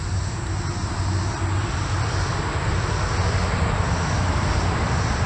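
A steady engine drone with a rushing noise, slowly growing louder, over a constant high insect buzz.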